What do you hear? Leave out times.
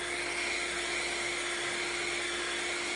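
Vacuum cleaner running at a constant speed, a steady hum under a broad airy hiss.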